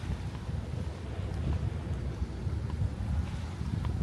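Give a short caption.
Wind buffeting the microphone, a steady low rumble that rises and falls.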